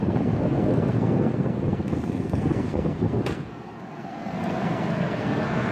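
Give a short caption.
Late-1960s Sears Coldspot 18,600 BTU window air conditioner running, its new Fasco fan motor blowing air through the unit with a steady rushing noise.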